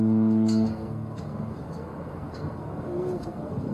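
A cruise ship's deep horn giving a short blast of about a second, one of the whistle salutes exchanged between passing cruise ships. It follows an identical blast just before, and then a low steady harbour rumble remains.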